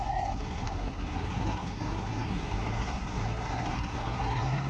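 Two diesel tractor engines running hard under heavy load as they pull against each other in a tug-of-war, a loud, steady deep drone that climbs slightly in pitch near the end.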